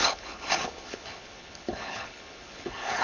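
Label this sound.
bark scraping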